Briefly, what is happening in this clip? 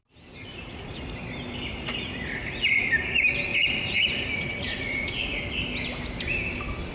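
Songbirds singing and chirping, with many quick, repeated arching notes from several birds.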